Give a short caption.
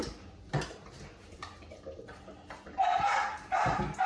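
A dog barking in four short runs of two to four barks each, over the small clicks and chewing of a large dog eating from a stainless steel bowl.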